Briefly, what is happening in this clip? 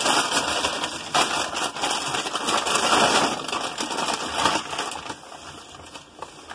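Cardboard jigsaw puzzle pieces being scooped by hand into a plastic bag: a dense rustling clatter of pieces mixed with crinkling plastic, broken by a couple of short pauses.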